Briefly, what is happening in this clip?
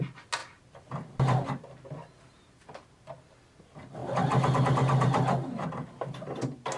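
Computerized sewing machine sewing a long basting stitch along a skirt side seam in four runs.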